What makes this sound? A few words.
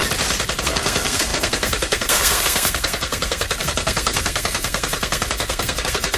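machine gun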